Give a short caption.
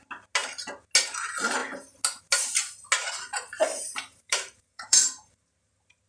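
A steel ladle scrapes and clinks against the inside of a metal pressure cooker as chicken pieces are stirred while they fry in oil.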